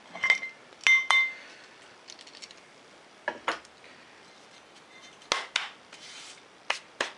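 Metal clinks and knocks from a clamp being undone and a steel angle plate and aluminium block being handled on a drill press table. About a dozen separate sharp taps, two of them about a half to one and a half seconds in ringing briefly.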